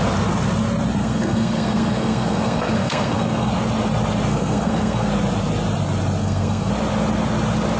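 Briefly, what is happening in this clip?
Caterpillar hydraulic excavator's diesel engine running steadily as it digs and loads soil into a dump truck, with a few sharp knocks.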